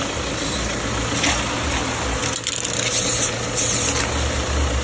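Aerosol spray paint can sprayed in four short hissing bursts in the second half, with a steady low rumble underneath.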